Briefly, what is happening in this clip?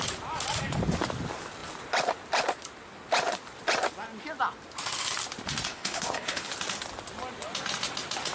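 Airsoft guns firing.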